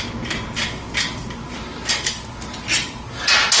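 Phillips screwdriver backing small screws out of a pellet-stove auger gear motor's magnet housing: a series of light, irregular metal clicks a few times a second, with a couple of louder clicks near the end.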